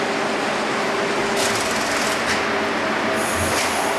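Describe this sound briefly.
CNC steel sheet leveling and shearing line running.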